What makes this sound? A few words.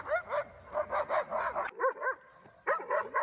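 dog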